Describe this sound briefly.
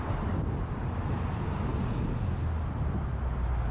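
Street traffic.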